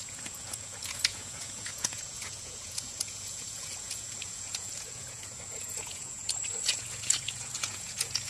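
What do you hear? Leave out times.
A goldendoodle moving about on creek-bank stones: scattered clicks and scrapes.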